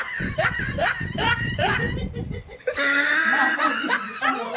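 A woman laughing in a string of short, rhythmic bursts for nearly three seconds, then a brief pause and more laughing with voices.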